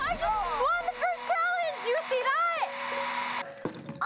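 Hair dryer blowing steadily, with excited whoops and shouts over it; the dryer cuts off abruptly near the end.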